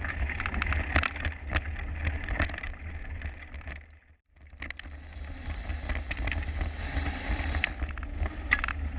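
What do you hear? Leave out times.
Bicycle riding over a dirt road, heard through a handlebar-mounted camera: a heavy low rumble of wind and road vibration on the microphone with frequent sharp clicks and rattles.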